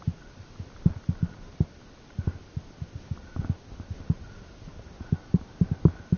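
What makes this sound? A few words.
thumps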